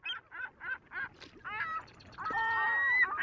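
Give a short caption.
A flock of geese honking.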